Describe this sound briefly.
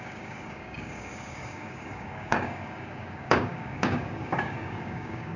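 Lathe turning tool cutting a spinning wooden chair-leg blank, roughing it from square to round: a loud steady scraping of the cut.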